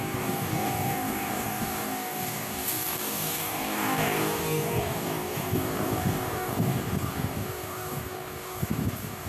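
Electric pump of a battery-powered knapsack sprayer humming steadily while it sprays. From about six and a half seconds in it grows fainter, and low thuds and rustling come and go.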